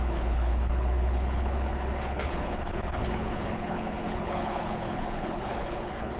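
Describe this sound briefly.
Scania OmniCity bus heard from inside the saloon, its engine running with a low rumble that swells a few times as it pulls along.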